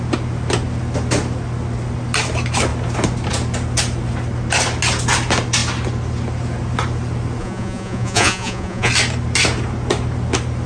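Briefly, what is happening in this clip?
Metal ladles clanking and scraping against a large metal wok as rice noodles and vegetables are tossed and mixed. The clinks come irregularly, in little clusters, over a steady low hum.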